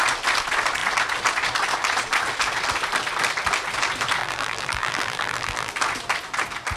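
Audience applauding: many hands clapping at once, thinning out and dying away near the end.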